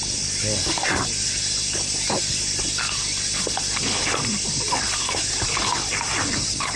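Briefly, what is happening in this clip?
A steady, high insect drone, with scattered short wordless grunts and sighs from soldiers suffering in the heat.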